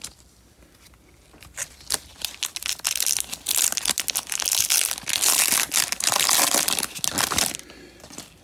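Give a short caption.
A trading-card pack wrapper being torn open and crinkled.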